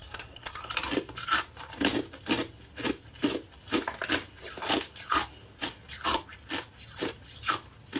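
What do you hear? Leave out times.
Hard clear ice being bitten and crunched between the teeth.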